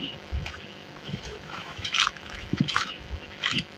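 Footsteps crunching through dry grass and dead leaves, a few scattered short crunches.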